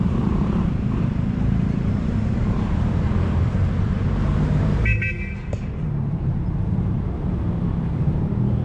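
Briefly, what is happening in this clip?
Street traffic: a steady low rumble of passing vehicles.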